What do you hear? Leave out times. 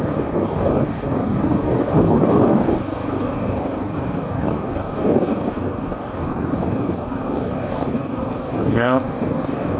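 Honda XR650L's single-cylinder four-stroke engine running under way on a gravel road, with wind and road noise on a helmet-mounted camera.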